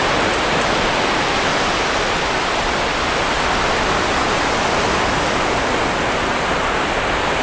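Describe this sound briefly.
Ocean surf on a beach: a steady rushing wash of breaking waves that swells slightly now and then.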